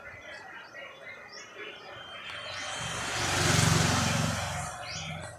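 A vehicle passing by: a low engine hum and rushing noise swell to a peak about three and a half seconds in and fade away, while birds chirp faintly.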